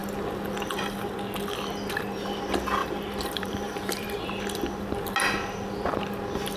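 Close-miked eating sounds: fingers squishing rice and mutton curry together on a clay plate, with wet chewing and mouth clicks. About four and a half seconds in there is one sharp, loud click.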